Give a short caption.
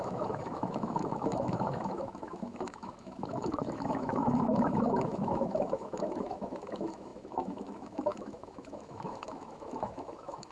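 Underwater water noise at a camera resting on a shallow reef.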